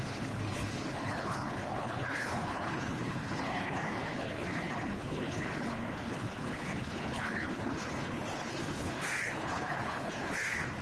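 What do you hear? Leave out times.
Crows cawing on and off over a steady outdoor background noise.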